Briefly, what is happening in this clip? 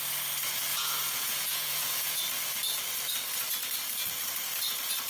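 A motor-driven CD gun running and firing compact discs in rapid succession, with the discs clattering and cracking against aluminum truss.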